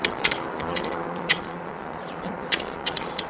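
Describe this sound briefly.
Plastic tightening knobs on a Nameka roof-rack crossbar being turned by hand, with a string of small irregular clicks and taps as fingers work the knob against the rack.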